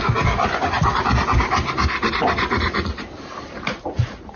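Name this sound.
dog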